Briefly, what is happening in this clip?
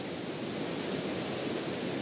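Steady rushing water noise, even throughout, with no single event standing out.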